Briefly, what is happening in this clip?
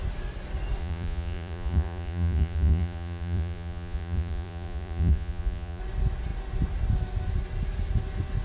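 Fuel truck engine idling with a steady hum while its pump refuels a light aircraft through a hose, over an uneven low rumble.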